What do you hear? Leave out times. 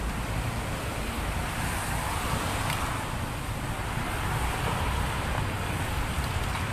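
Steady roadside traffic noise with a few soft swells, as if from passing vehicles. A couple of light metal clicks from wire strainer baskets handled against a stainless pot.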